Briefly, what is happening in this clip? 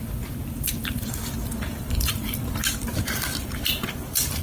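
Close-miked chewing and biting of barbecue pork ribs, with irregular sharp mouth clicks throughout.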